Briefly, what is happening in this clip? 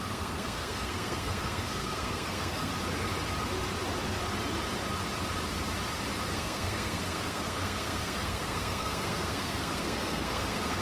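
Subway train standing at an underground platform with its doors open: a steady roar of ventilation and equipment noise with a thin, steady high hum.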